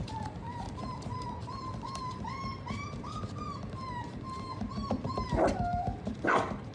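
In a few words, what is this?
corgi puppy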